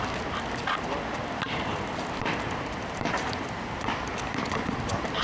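A basketball bouncing on an asphalt court, dribbled with sharp, short bounces about once a second, six or seven in all.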